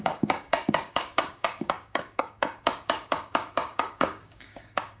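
Wood chisel knocked rapidly into a wooden door jamb, about five sharp knocks a second, with a short pause near the end before a couple more. It is cutting the jamb so a hinge leaf sits flush.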